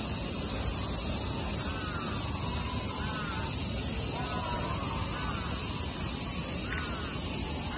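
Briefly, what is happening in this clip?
Steady high-pitched drone of insects.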